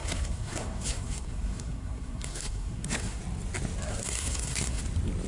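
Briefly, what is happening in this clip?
A metal digging blade scraping and prying in dry soil around a bamboo shoot, with scattered crunches of earth and dry bamboo leaves.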